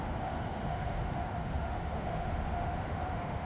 Traffic sound, The train runs through
Zoom H2n MS+XY +Spatial audio